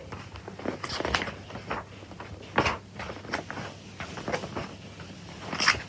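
Scattered rustles, soft knocks and clicks from handling a paper colouring book and the phone, the loudest about two and a half seconds in and again near the end.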